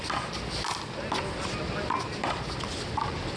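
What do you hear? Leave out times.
One-wall handball rally.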